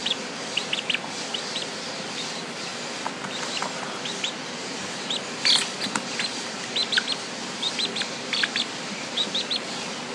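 Bird chirps: short, high peeps in quick clusters of two to four, repeating every second or so over a steady hiss. A brief sharp click about five seconds in.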